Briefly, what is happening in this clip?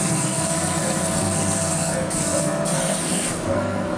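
Compressed-air paint spray gun hissing in bursts as the trigger is pulled and released: several short bursts.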